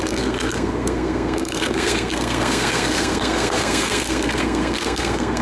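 Plastic bag and packaging rustling and crinkling as items are handled and pulled out, with a few sharper crackles scattered through it.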